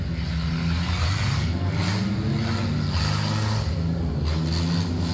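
Engines of several enduro derby race cars running and revving as they race, the pitch rising and falling with the throttle.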